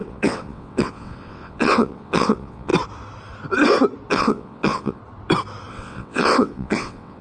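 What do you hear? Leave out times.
A man coughing hard and repeatedly after a bong hit.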